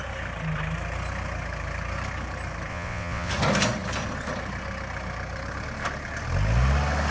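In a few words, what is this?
tractor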